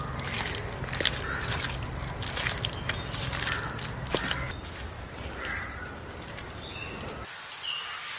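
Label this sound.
meat kneading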